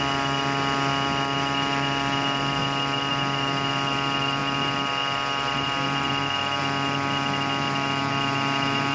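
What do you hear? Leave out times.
Homemade turbojet engine running steadily with a high, many-toned whine over a rushing roar.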